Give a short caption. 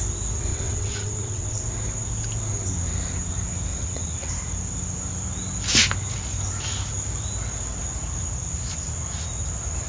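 Steady high-pitched insect chorus, a continuous even drone.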